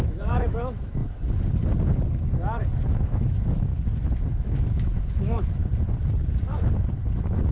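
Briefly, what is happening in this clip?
Wind rushing over the microphone of a camera on a fixed-gear track bike ridden at speed, a loud, steady low rumble that does not let up.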